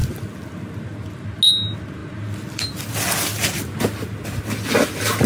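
Ceramic dishware clinking twice, a sharp knock with a brief high ring about one and a half seconds in and a lighter one a second later, followed by plastic bubble wrap crinkling and rustling as the dishes are unwrapped.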